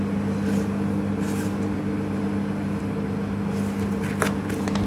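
A steady low electrical hum, with soft rustles and a few light clicks of Pokémon trading cards being flipped through in the hands; the sharpest click comes about four seconds in.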